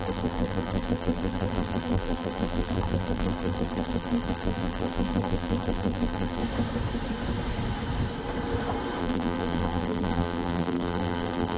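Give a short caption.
The Double Fairlie steam locomotive David Lloyd George, heard from close on the engine, working as it pulls a train away from a station. The running and wheels on the rails go on in a continuous, unsteady rattle.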